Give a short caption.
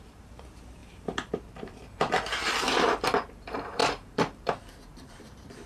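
Homemade plywood clamps with plastic star knobs and T-bolts being slid along and set in metal T-tracks on a workbench: scattered clicks and knocks of wood and metal.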